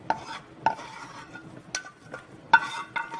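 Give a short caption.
A metal spatula scraping and knocking against a steel frying pan as stir-fried bamboo shoots are pushed out into a pot: about eight sharp metallic clinks, each with a short ring.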